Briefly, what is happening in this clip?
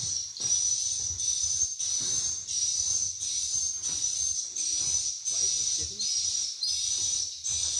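Loud, continuous swiftlet chirping and twittering, the lure calls played through a swiftlet house's loudspeakers.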